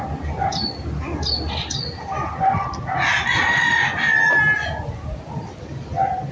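A rooster crowing once, starting about three seconds in and lasting under two seconds, over faint outdoor background. A few short high chirps come before it.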